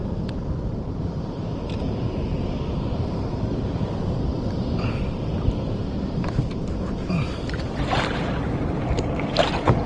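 Wind buffeting the microphone over sea water moving around a fishing kayak, a steady low rush. In the second half come a few sharp knocks and clicks from gear being handled on the kayak.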